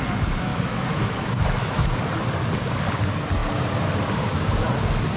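Rushing water of a mountain stream running high after a flood, a steady unbroken hiss.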